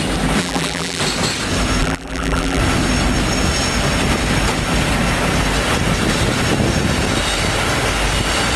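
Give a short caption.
Norfolk Southern freight train rolling past: hopper car wheels clattering over the rails, with some wheel squeal, and an SD70ACe distributed-power locomotive passing in the consist.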